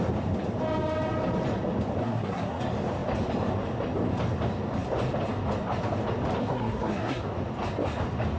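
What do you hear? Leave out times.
Narrow-gauge Alishan Forest Railway train running, heard from on board: a steady rumble with repeated clicks of wheels over rail joints.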